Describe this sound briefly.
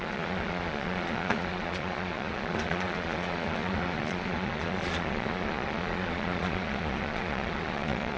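A steady mechanical hum, like a shop fan, with a handful of light clicks and knocks from a classic car's vinyl door panel and door hardware being handled.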